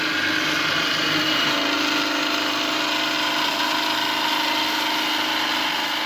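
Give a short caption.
Metal-cutting band saw machine running steadily.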